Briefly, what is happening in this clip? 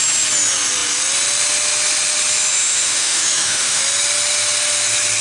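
A few light taps.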